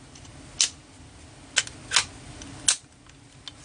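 AR-15 upper and lower receivers being fitted back together by hand: four sharp metal clicks, the last three coming within about a second of one another.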